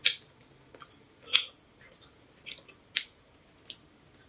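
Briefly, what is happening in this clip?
Close-up eating sounds: a person biting and chewing a grilled potato cake.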